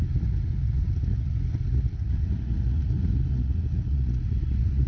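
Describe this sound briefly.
A vehicle running steadily with a low rumble.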